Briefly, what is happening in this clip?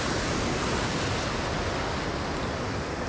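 Surf breaking and washing over rocks at the shoreline, a steady roar, with wind buffeting the microphone.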